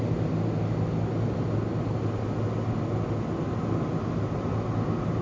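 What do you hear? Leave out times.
Ventilation fans running: a steady rush of air with a low hum.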